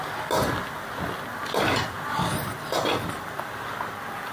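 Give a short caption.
Metal tongs clanking irregularly against a steel wok as vegetables are tossed and stirred, over a low steady hiss.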